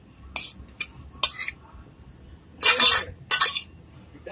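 Fork scraping and clicking against a plate in about five short strokes, the longest and loudest about three seconds in.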